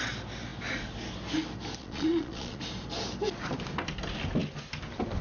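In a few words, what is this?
panting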